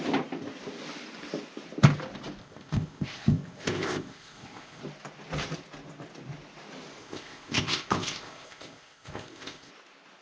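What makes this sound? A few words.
footsteps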